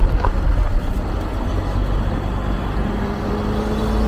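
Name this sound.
engine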